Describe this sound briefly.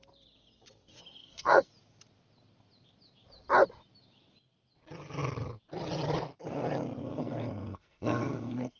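A dog barks a few times.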